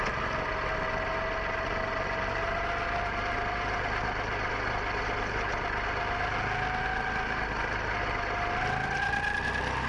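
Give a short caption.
Quarter midget race car's small single-cylinder engine running at speed, heard from on board the car.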